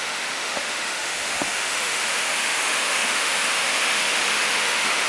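A waterfall's steady rush of falling water, growing gradually louder.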